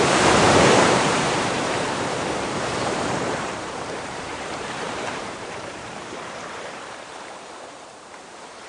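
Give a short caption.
Sea waves washing onto the shore.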